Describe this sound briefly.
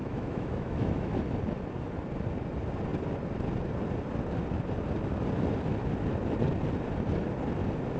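Honda Deauville NT650V's V-twin engine running steadily while the motorcycle rides along at road speed, mixed with the rush of wind and road over the mic.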